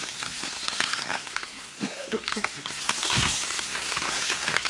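Plastic greenhouse sheeting crackling and rustling against the recording phone, dense small crackles that grow busier about halfway through.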